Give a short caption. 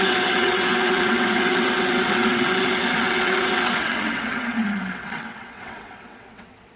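Electric food processor running steadily, its blade grinding dried green onion tops into powder.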